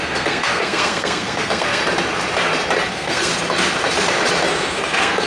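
Freight train of covered hopper cars rolling past, a steady rumble of wheels on rail with frequent sharp clicks as the wheels cross rail joints.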